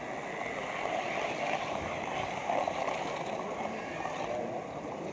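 Steady rushing, rattling rumble of a model railway wagon's wheels rolling along the track directly under the camera's microphone.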